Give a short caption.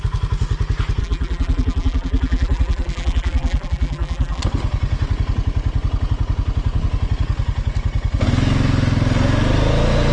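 ATV engine idling steadily while a tube-steel farm gate is swung shut and fastened with a chain and hook, with several sharp metal clanks and rattles.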